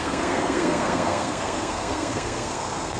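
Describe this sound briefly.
Jet engine of a swept-wing fighter flying past overhead.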